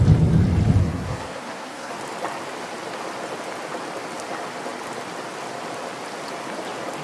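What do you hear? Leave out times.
Steady rain.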